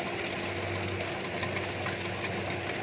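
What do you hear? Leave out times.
Kubota DC-70 combine harvester working through rice: its diesel engine running steadily under load, with the clatter of the cutting header and feeder taking in the stalks.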